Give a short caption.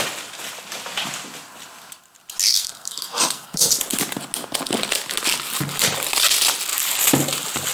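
Plastic shrink wrap being picked at, torn and crinkled off a sealed trading-card box.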